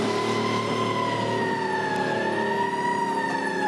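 Fire truck siren wailing, heard from on board the moving truck: its pitch holds high, wavers slightly, then starts to fall near the end, over the truck's engine running underneath.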